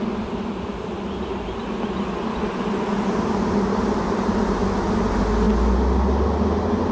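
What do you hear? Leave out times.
A mass of honeybees buzzing in a steady, pitched hum that grows slightly louder.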